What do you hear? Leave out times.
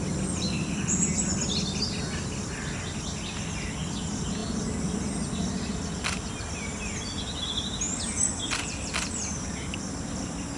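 Forest ambience: small birds chirping and whistling on and off over a steady high hum and a low background rumble, with a few faint clicks.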